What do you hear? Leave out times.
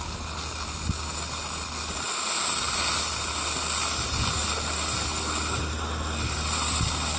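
Gas burner under a gauge 1 live steam loco's copper boiler running with a steady hissing roar while the boiler heats.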